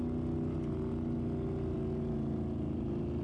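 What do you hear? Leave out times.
Can-Am Renegade XMR 1000R's V-twin engine running steadily and loud, close to the microphone.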